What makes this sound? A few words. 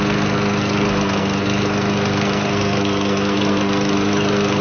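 lawn mower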